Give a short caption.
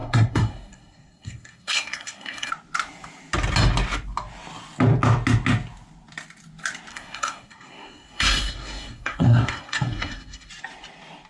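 Hen's eggs being cracked open one after another over a plate: irregular sharp taps and cracks of shell, with a few heavier knocks and thumps from handling on the counter.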